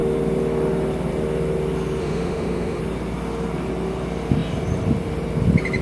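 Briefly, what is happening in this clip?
A steady low mechanical hum runs under everything.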